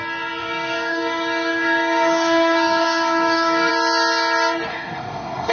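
Diesel locomotive's multi-tone air horn sounding a long steady chord as the engine approaches at speed, growing louder. It breaks off about four and a half seconds in, leaving the rumble of the oncoming train, and a second, louder blast starts just before the end.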